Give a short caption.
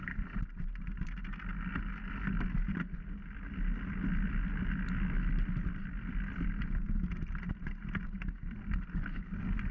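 A bike-mounted camera rides a mountain bike along a dirt forest trail. There is a continuous loud rush of tyre and wind noise on the microphone, dotted with many small clicks and rattles as the bike jolts over roots and leaf litter.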